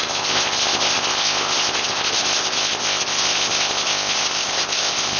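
Rain hitting the windshield and body of a moving pickup truck, heard inside the cab: many fine ticks over a steady hiss of rain and wet tyres on the highway.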